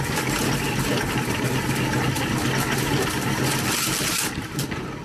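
Filament transfer spool winder running, a small motor humming steadily with a light rattle as it spins the spool and winds 3D-printer filament. There is a short hiss about four seconds in, and then the hum fades as it winds down.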